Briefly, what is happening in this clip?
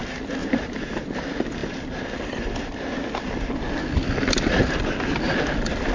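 Electric mountain bike riding fast down a dirt forest trail: steady wind noise on the microphone and tyres rolling over dirt and fallen leaves, with frequent rattles and knocks from the bike over bumps.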